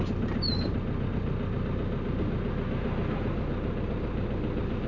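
The 1985 Mazda T3500 truck's non-turbo engine running steadily under way, heard from inside the cab, with a brief high chirp under a second in.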